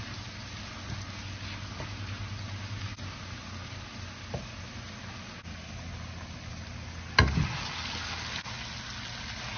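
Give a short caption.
Onions and spiced chicken pieces frying and sizzling in oil in a non-stick wok, stirred with a spatula.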